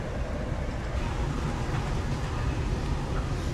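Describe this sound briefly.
Steady low rumble and running noise of an Amtrak Acela train travelling at speed, heard inside the passenger car.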